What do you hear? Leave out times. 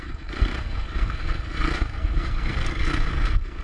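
Dirt bike engine revving up and down as the bike is ridden over rough woodland trail, with repeated clattering knocks from the bike bouncing over the ground and brush scraping past the bike and rider.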